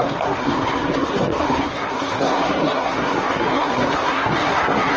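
Bicycle with a knobby tyre rolling along a concrete sidewalk: a steady hum with scattered knocks and rattles, and wind buffeting the microphone.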